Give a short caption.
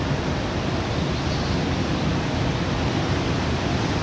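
Strong wind blowing as a steady deep rush, swelling slightly a couple of times.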